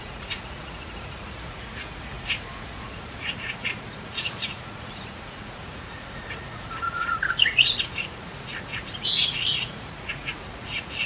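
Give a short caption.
Birds calling.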